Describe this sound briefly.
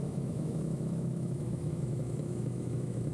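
Kawasaki ZX-6R inline-four sport-bike engine running under way, its note rising and falling several times with the throttle.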